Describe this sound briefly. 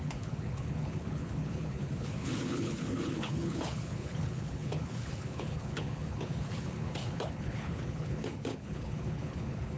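Commercial wok range running with a steady low rush, while a metal ladle stirs food in a carbon-steel wok with irregular knocks and scrapes against the metal, over sizzling sauce.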